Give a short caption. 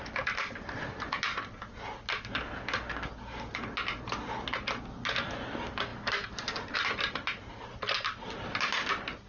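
Pipe cutter being turned around an aluminium fork steerer tube, its cutting wheel biting into the alloy.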